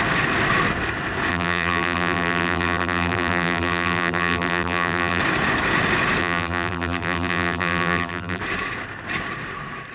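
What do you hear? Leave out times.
Riding noise from a Honda SilverWing 600 scooter on the move: a dense rush of wind and engine and road noise, muffled through an action camera's waterproof case.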